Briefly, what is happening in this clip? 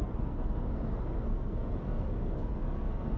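Steady road noise of a car cruising at highway speed: an even rush of tyre and wind noise, deepest and strongest in the low range.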